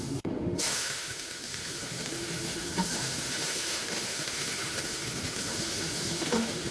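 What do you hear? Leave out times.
Sliced onions sizzling in hot oil in a stainless steel pot on a gas burner, with a spoon scraping and clinking against the pot as they are stirred.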